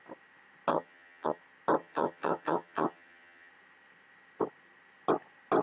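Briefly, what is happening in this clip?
Stylus writing on an interactive touchscreen board.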